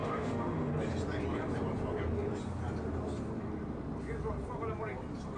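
Leyland Titan double-decker bus's diesel engine running steadily, heard from inside the lower deck, with passengers talking over it.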